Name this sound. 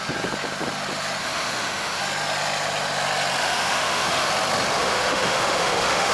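tractor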